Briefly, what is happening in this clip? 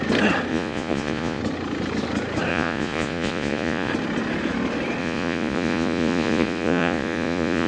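Beta 250 RR two-stroke dirt bike engine running on a trail ride, its pitch rising and falling with the throttle. Many short clicks and knocks sound over it.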